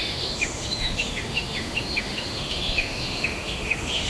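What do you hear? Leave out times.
Rainforest bird chorus: many birds chirping and twittering at once in a dense, unbroken chatter, over a steady background hiss.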